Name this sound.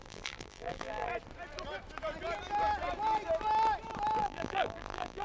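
hockey players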